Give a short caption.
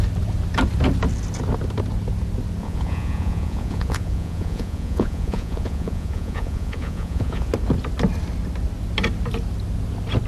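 Scattered clicks and knocks of fishing tackle being handled aboard a small boat, over a steady low hum.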